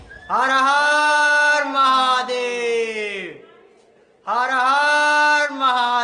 Dashashwamedh Ghat - Benares - India
Petit mix de diverses ambiances
Uttar Pradesh, India, March 2003